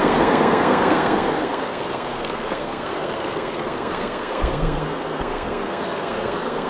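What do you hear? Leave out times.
Upper Sacramento River rushing over rocks in a fast riffle.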